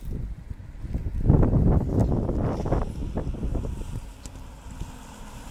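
Wind buffeting the microphone of a handheld camera outdoors, in uneven rumbling gusts that are strongest about one and a half seconds in and ease off near the end.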